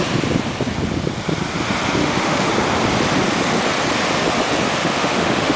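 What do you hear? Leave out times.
Ocean surf washing and breaking along a sandy shore, swelling and easing as the waves come in, with wind buffeting the microphone.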